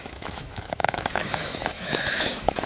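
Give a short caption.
A Pekingese dog sniffing and rooting at a bedsheet.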